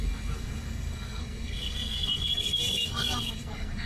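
Steady low rumble of the car's engine and road noise, heard from inside the cabin while driving slowly. A high, steady tone sounds for about a second and a half past the middle, and a brief voice is heard near the end.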